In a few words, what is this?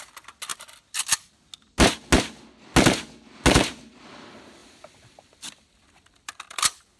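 rifle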